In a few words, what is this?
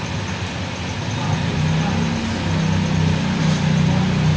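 hum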